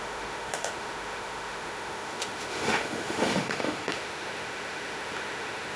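A quick double click of a computer mouse about a second in. Then rustling handling noise with two sharp knocks about three and a half and four seconds in, as the camera is picked up and moved.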